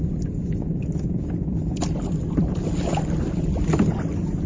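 Small fishing boat's motor running steadily, with a few sharp knocks on the boat, the loudest about four seconds in.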